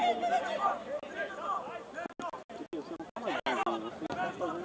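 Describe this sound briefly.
People chatting, their words not clear, with brief dropouts in the sound.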